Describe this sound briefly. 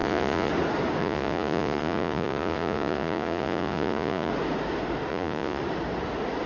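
Subway train rumbling in the station, a steady noise that slowly fades.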